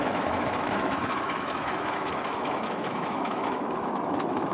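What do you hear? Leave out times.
7¼-inch gauge American-outline live-steam locomotive running along the track, a steady mechanical noise with many quick clicks.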